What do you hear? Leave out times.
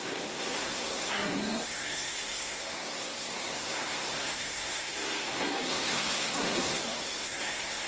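Braher Medoc table band saw running and cutting through fish.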